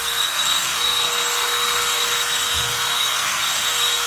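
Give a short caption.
Electric animal clippers running steadily with a high whine over a buzzing hiss while body-clipping a mammoth jack donkey's coat.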